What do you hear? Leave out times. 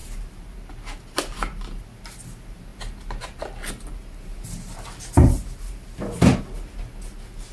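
Tarot cards handled on a table: a scattering of separate taps and soft knocks as cards are drawn from the deck and set into a wooden card stand.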